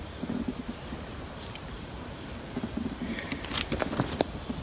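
Insects buzzing steadily in a high pitch. About three and a half seconds in, footsteps begin crunching on loose rocks and gravel.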